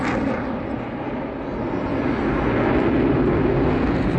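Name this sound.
jet engine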